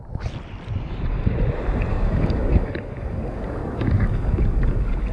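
Sea water sloshing and splashing around a camera held at the surface in shallow water, a continuous muffled churning heard through the camera's waterproof housing.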